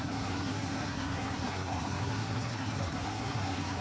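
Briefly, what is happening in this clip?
A motorboat's engine running steadily at a constant speed, a loud even drone with a steady humming note.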